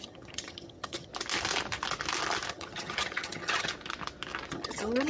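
Clear plastic wrapping crinkling as a hand lifts a plastic-wrapped wax melt loaf out from among other plastic-bagged items, in irregular crackles that are loudest one and a half to two and a half seconds in.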